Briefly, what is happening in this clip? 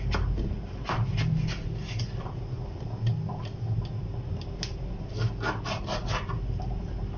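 Kitchen knife cutting a cucumber lengthwise on a plastic cutting board: soft, scattered slicing scrapes and taps.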